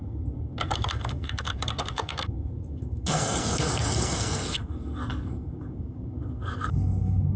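A quick run of about a dozen sharp clicks, then a bathroom sink tap running for about a second and a half, starting and stopping abruptly.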